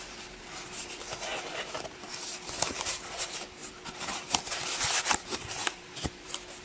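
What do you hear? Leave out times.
Cardboard pieces being handled, pressed together and rubbed: irregular short scratchy rustles and scrapes.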